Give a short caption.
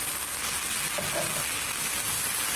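Metal tongs clinking and knocking against a steamer and plate.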